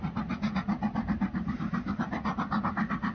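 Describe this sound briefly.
Black 5 two-cylinder 4-6-0 steam locomotive working hard with a train, its exhaust beating in a steady rhythmic chuff.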